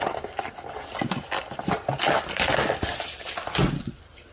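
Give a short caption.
Plastic shrink wrap being torn and peeled off a cardboard box: irregular crinkling and crackling of the film.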